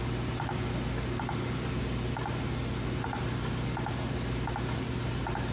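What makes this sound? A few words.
computer click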